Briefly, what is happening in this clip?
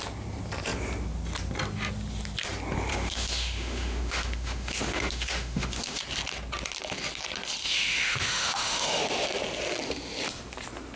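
Tape being peeled off epoxy-filled wooden panels in repeated ripping pulls, with crinkling as it comes away and fingers scraping at the edges.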